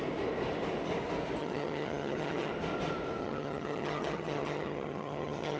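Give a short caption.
R160 New York subway train pulling out of the station.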